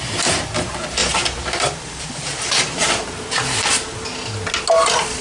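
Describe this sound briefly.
Brother Luminaire embroidery machine: scattered clicks and knocks as the embroidery hoop is handled and fitted.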